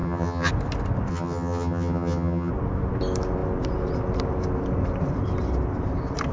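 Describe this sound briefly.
Scattered light clicks and taps of tools and small engine parts being handled, over a low, steady background rumble.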